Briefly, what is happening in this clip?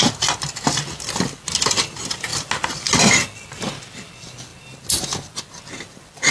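Irregular clicks, taps and rustles of hands handling an opened computer power supply's wire bundle and circuit board.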